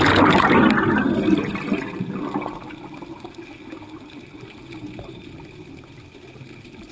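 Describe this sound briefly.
Scuba divers' exhaled bubbles from their regulators, heard underwater.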